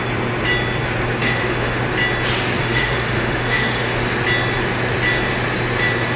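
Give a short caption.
Onboard sound decoders of BLI Paragon HO-scale Union Pacific AC6000 model diesel locomotives, played through the models' small speakers.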